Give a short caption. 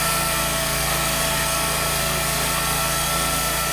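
Portable band sawmill's small gas engine running steadily.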